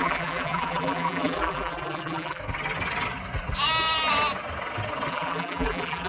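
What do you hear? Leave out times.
A steady engine-like drone.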